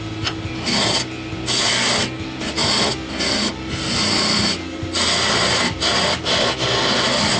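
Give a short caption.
Wood lathe running with a steady hum while a tool or abrasive is pressed against the spinning wood again and again in short scraping passes.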